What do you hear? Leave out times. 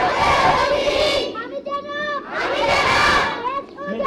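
A large group of schoolchildren chanting an oath together in unison, line by line.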